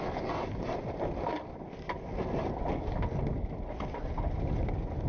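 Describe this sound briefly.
Heavy wind buffeting the camera microphone aboard a sailing yacht under way, with many short clicks and knocks of sheets and winch being worked during a tack.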